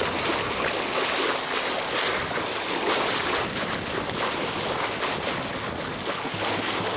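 Water rushing and splashing along a moving sailboat's hull as the bow wave churns into white foam, a continuous hiss that swells and eases.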